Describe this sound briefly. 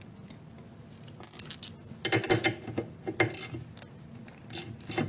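Socket ratchet clicking as it backs off the 16 mm lower shock bolt on a 2001 VW Golf mk4's rear suspension.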